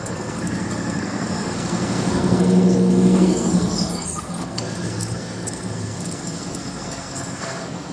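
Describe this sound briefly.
Motor vehicles running past on the street.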